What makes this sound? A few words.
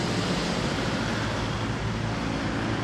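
motor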